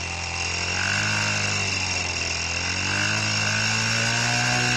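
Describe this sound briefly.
Small gas engine converted to swing an 18x12 model-airplane propeller, running steadily.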